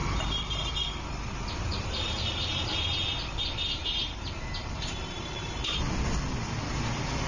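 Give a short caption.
Sharp metal clanks and knocks from motorcycle crankshaft parts being struck and handled on a steel bench.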